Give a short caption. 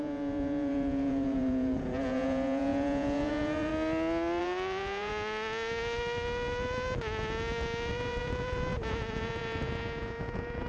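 Middleweight racing motorcycle engine at high revs, heard from on the bike.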